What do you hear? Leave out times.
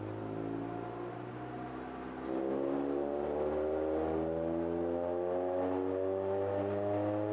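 2010 Mazda3 hatchback's 2.5-litre four-cylinder breathing through an MSDS header and Racing Beat axle-back exhaust, on a chassis dyno.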